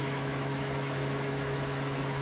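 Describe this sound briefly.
CNC wood mortising machine running steadily with a constant hum, its motor spinning without cutting while the workpiece is changed.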